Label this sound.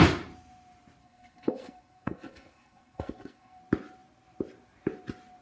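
mixing bowl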